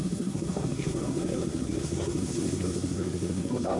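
A low mechanical drone with a fast, even pulse, like a small motor running, with faint talk over it.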